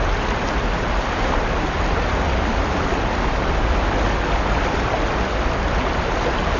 Piazza Castegnate, Castellanza VA, Italy - The Olona river in front of the library in Castellanza (VA)
Recorded with the XY capsule (120°) of my Zoom H6, from the river bank.